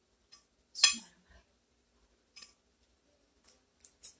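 Metal spoon and fork clinking against a ceramic plate: one sharp clink about a second in, then a few light taps.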